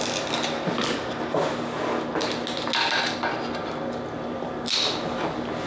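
Cooked Dungeness crab shell cracking and snapping as it is broken apart by hand: a handful of short, sharp cracks, the loudest about two and a half seconds in and again about four and a half seconds in.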